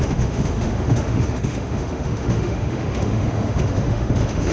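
Vintage fairground ride in motion, heard from on board: a steady, loud rolling rumble with scattered clattering clicks.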